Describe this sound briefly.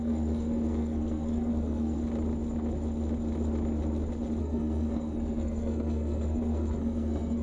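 Unlimited hydroplane's Lycoming T55 turbine engine running, heard from inside the enclosed cockpit: a loud, steady drone with one strong hum held throughout.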